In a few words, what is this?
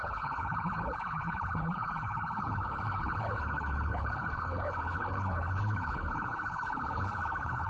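siren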